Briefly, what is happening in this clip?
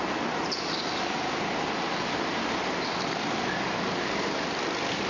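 Several go-kart engines running together as karts race round an indoor track, a continuous engine noise that fills the hall.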